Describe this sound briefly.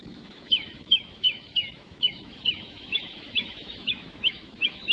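Wild songbirds singing: phrases of quick, repeated down-slurred notes, several in a row, broken by short pauses, over a faint low background rumble.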